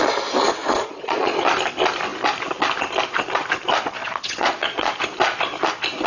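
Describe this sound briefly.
Close-miked eating.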